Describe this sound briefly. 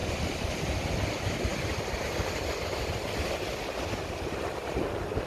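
Ocean surf breaking and washing over a rocky shoreline, a steady roar, with wind buffeting the microphone as a low rumble.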